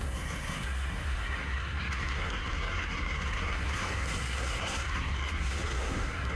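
Steady low rumble with an even hiss over it, the film's ambient background sound, with no distinct events.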